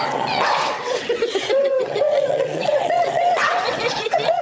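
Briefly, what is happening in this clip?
A dog vocalising in a string of short, whiny growls that rise and fall in pitch as it snaps and bites at its own hind leg.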